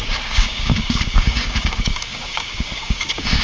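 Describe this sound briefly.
Muffled, irregular knocks and bumps from a kayak paddle being handled and set down against a plastic kayak.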